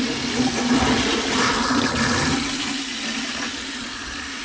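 Water rushing from an RV kitchen faucet into the sink basin as the line pressure is released with the water supply shut off; the flow gets quieter over the last couple of seconds as the pressure drops.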